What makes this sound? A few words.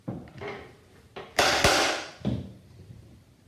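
hammer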